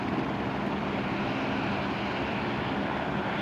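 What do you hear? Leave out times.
Steady aircraft engine noise.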